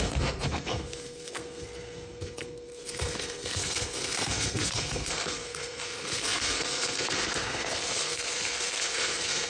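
Plastic bubble wrap and stretch film around a new motorcycle tyre crackling, rustling and tearing as it is cut open with a knife and pulled away by hand, with a loud knock right at the start. A faint steady hum runs underneath.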